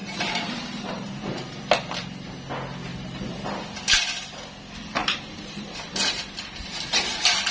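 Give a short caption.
Scattered metal clinks and knocks from the parts of a Yamaha 40 hp outboard's recoil starter being handled.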